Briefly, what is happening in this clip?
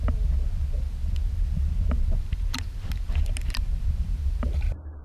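Muffled underwater sound picked up by a submerged camera.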